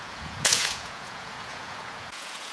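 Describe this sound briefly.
BB guns shot at old CRT television tubes.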